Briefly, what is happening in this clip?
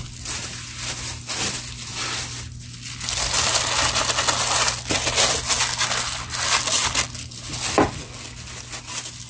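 Thin disposable plastic glove crinkling as a hand moves chunks of raw pork belly into a rice cooker's inner pot, with on-and-off rustling.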